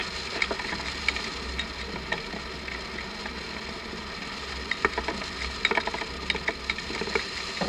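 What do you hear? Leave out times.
Airflow rushing over a camera mounted on a hang glider in flight, with a low buffeting rumble and scattered sharp clicks and rattles.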